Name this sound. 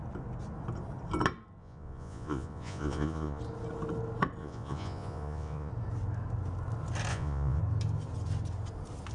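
car wheel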